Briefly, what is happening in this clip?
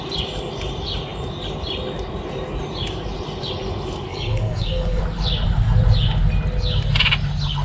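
Birds calling.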